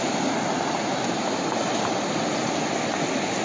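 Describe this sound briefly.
Shallow river running over stones, a steady, even rush of water.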